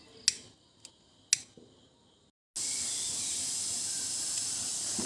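A lighter flame held to a paper packet of firecracker powder: a few sharp clicks, then a steady hiss that lasts about three seconds and fades out.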